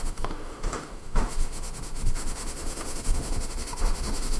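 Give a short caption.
Pencil shading on sketchbook paper: a steady scratchy rubbing of short strokes, with a few louder scrapes scattered through.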